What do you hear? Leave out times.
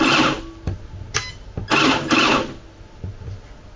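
Electric drive motor and gearbox of a 1:10 scale RC Hummer H1 whirring in about nine short blips of throttle, in three groups. The pitch rises and falls with each blip as the wheels spin up and stop.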